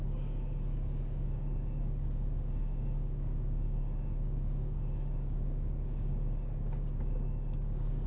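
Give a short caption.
Double-decker bus engine idling steadily while the bus stands in traffic.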